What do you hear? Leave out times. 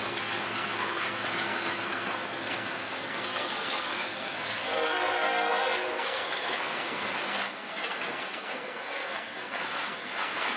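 A train passing on the line.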